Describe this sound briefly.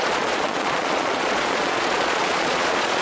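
Ariel Atom II open-cockpit sports car driven hard around a race track, heard from an onboard camera: a steady rush of wind over the microphone mixed with engine and tyre noise.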